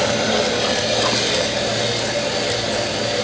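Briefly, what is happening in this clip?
Homemade wooden gravity-lever rotary rig running.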